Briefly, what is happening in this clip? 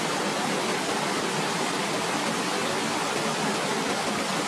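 Waterfall: a steady, unbroken rush of falling water with little deep rumble.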